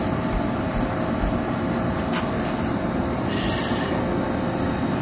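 Steady outdoor summer ambience with insects trilling continuously, and a brief high hiss about three and a half seconds in.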